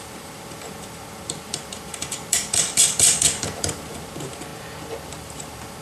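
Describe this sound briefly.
Light clicks and taps of metal parts being fitted by hand: an aluminium crossbar and its bolts set against a metal TV-mount frame.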